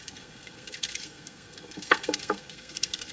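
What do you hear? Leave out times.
Hedgehog walking slowly in a plastic exercise wheel.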